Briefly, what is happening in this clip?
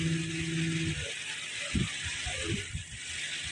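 CO2 laser cutting machine's gantry motors driving the laser head through a cutting path: a string of brief whirring pulses and short pitch glides as the head starts and stops.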